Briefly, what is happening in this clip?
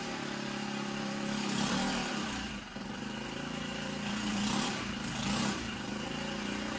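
Straight-piped 50cc four-stroke engine running on hydrogen gas: a few short clatters.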